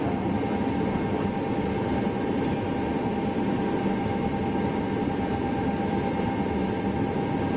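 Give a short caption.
Ilyushin Il-76's four D-30KP turbofan engines running steadily, heard from inside the cargo hold.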